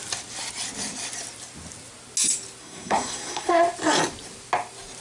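Kitchen knife sawing back and forth through a pizza with a ground-beef crust, the blade rasping through the meat and scraping on a wooden cutting board. There is one sharp scrape about two and a half seconds in.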